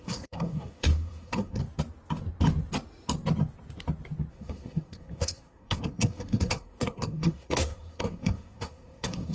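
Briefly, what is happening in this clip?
Metal wrench clicking and tapping on brass pipe fittings under an electric water heater while a connection is tightened, in quick irregular ticks mixed with fabric rustle and handling bumps.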